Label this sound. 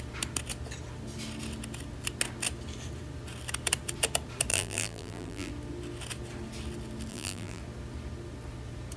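knife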